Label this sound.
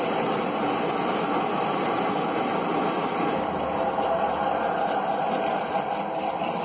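peeling machine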